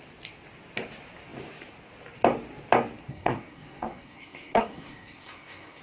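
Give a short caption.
Close-up eating sounds of rice and dal eaten by hand: a string of short, irregular wet smacks and clicks from chewing and from fingers working the rice on the plate.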